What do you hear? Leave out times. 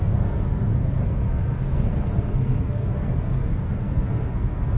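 Car cruising at highway speed, heard from inside the cabin: a steady low rumble of tyres and engine. A few brief knocks cut through it.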